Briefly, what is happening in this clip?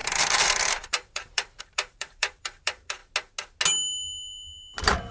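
Toaster oven sounds: the door clicks shut, the timer dial is turned with a brief scrape.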